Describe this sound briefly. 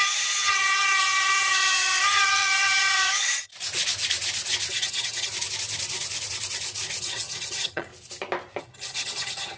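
Table-mounted jigsaw cutting a curve in thin plywood: a steady motor whine whose pitch shifts several times.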